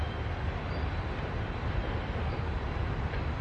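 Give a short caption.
Freight cars (a tank car and covered hoppers) rolling slowly across a steel truss railroad bridge as they are shoved from behind: a steady low rumble of wheels on the rails.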